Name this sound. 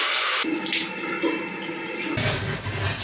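water tap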